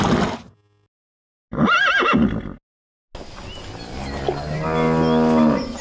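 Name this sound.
cattle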